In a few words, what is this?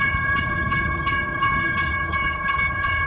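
crossing bell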